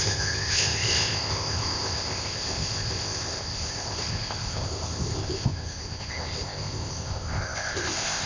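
Insects chirring in a steady high drone, with a low outdoor rumble beneath. A single sharp click about five and a half seconds in.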